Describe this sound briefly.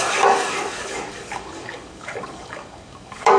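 The hot end of a mild steel bar quenched in water.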